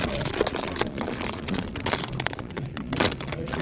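Plastic zip-top bags of costume jewelry crinkling as they are handled, an irregular run of crackles.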